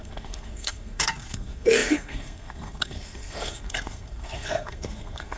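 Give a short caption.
A child biting and chewing a piece of fried fish close to the microphone.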